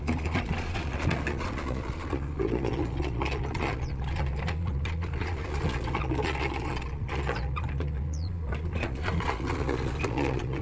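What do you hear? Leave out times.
Volvo EC55B mini excavator's diesel engine running steadily while its bucket digs and drops wet mud, with frequent clanks and knocks from the bucket and arm linkage.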